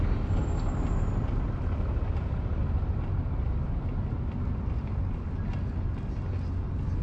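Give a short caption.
Wind rumbling on an action camera's microphone and bicycle tyres rolling on paved path while riding.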